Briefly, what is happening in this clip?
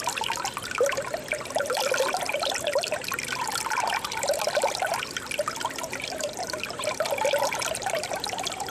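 Shallow stream trickling and babbling over stones, a steady flow with irregular small gurgles and splashes.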